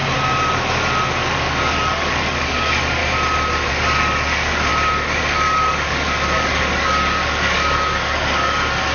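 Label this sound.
road roller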